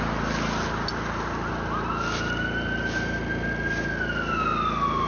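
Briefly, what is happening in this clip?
Angle grinder with a metal cutting blade grinding at a motorcycle lock, powered by a portable generator that hums steadily underneath. The grinder's whine sags slowly in pitch as the blade bogs under load.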